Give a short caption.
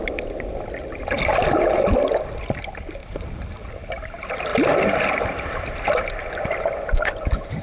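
Underwater surf heard through a GoPro's waterproof housing.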